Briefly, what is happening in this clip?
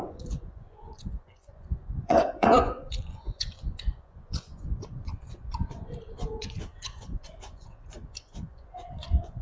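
A man coughing and clearing his throat while eating.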